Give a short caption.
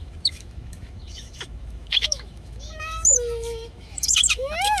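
Baby macaque screaming and squealing.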